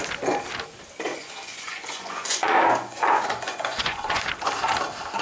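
Clatter and knocks of a can being taken down and handled on a wooden workbench: a run of separate knocks, the loudest about halfway through.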